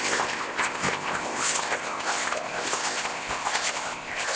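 Shallow river water running over rocks: an even rushing hiss.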